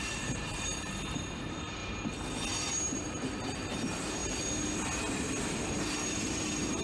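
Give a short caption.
Passenger train coaches rolling slowly past, their wheels squealing against the rails in thin, high tones over a steady rumble.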